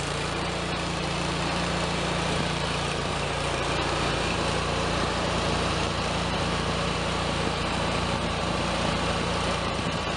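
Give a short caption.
Kohler two-cylinder gas engine of a 2014 Grasshopper 225K zero-turn mower, running steadily.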